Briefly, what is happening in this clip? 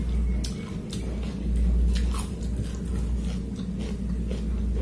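Close-up eating sounds: chewing and mouth smacks on a mouthful of rice and chicken curry, with wet squishes as fingers mix rice and curry on the plate. A steady low hum runs underneath.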